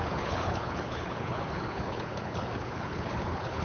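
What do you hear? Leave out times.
Model railroad freight cars rolling past on the track: a steady rolling rush of metal wheels on rails, scattered with small irregular clicks.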